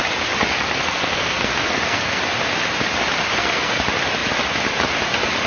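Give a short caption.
Heavy rain falling steadily, an even hiss.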